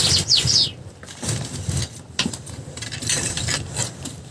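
Burning straw and twigs crackling in a clay bread oven: scattered sharp ticks and pops over a faint hiss, with a few short high chirps in the first second.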